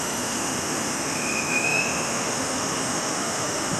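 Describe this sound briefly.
Steady high-pitched drone of forest insects.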